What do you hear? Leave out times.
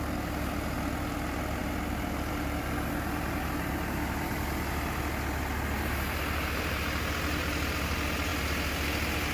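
A New Holland tractor's diesel engine runs steadily, driving a grain thresher that is threshing and blowing out chaff. The machinery makes a continuous drone.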